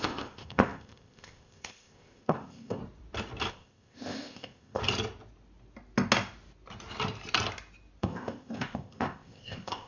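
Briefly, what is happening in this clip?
Black injection-molded plastic 3D printer parts clattering and clicking as they are taken out of a cardboard box and set down on a tabletop.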